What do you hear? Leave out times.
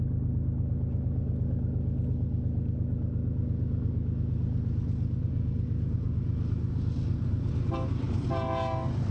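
BNSF freight train's diesel locomotives approaching, their engines a steady low drone that slowly grows louder.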